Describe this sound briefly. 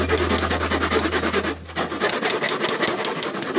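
Backsaw cutting a dyed maple burl block held in a vise.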